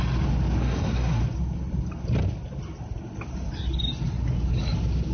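Steady low rumble of a car's engine and tyres heard from inside the cabin while driving on a snow-covered road, with a short thump just under two and a half seconds in.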